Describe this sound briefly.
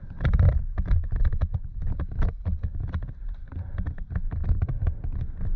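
Enduro mountain bike rattling and clattering down a rough dirt singletrack, with many sharp knocks, under a steady low rumble of wind buffeting on a helmet-mounted camera's microphone.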